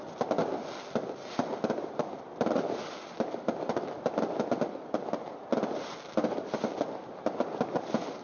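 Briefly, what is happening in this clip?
Fireworks going off in dense, rapid volleys of bangs and crackles.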